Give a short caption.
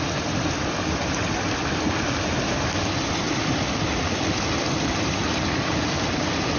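Muddy flash-flood water rushing and spreading over gravel in a steady rush.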